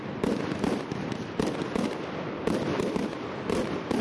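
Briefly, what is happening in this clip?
Aerial fireworks bursting overhead: a rapid, unbroken barrage of bangs and crackles with no pause.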